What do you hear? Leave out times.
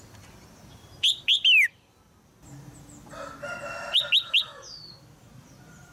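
Female red-whiskered bulbul calling 'jiak' in a cage.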